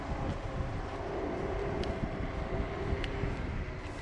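Dual-motor 52 V Zero 10X electric scooter climbing a steep hill at full power: a steady rumble of wind and road noise with a faint, even motor whine.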